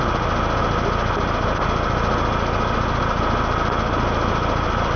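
Steady hiss of room noise, with two faint short ticks about two seconds apart.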